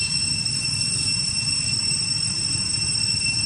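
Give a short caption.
Steady outdoor background.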